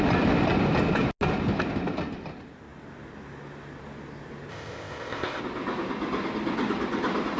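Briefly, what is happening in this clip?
Steam-hauled passenger train running past close by.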